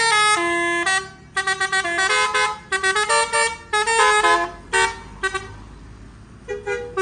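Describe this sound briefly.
Multi-tone telolet horn on a bus playing a tune in quick, short notes.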